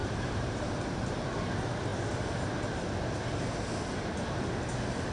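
Boat engine running steadily, a low hum with a noisy wash over it.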